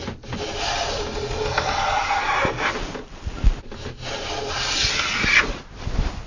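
Large Stanley hand plane taking three long passes along the edge of a wooden fretboard, a rasping hiss of shavings with each stroke and a sharp knock about three and a half seconds in between strokes. Each pass follows the board's edge to plane in a compound radius, 16 inch at one end to 14 inch at the other.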